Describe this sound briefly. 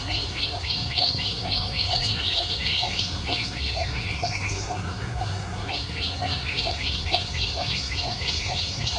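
Birds chirping outdoors: three short high phrases of falling chirps.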